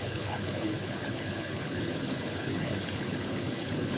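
Garlic paste and red chili powder frying in hot oil in a pan, a steady sizzle and bubbling: the first frying of a curry's spice base.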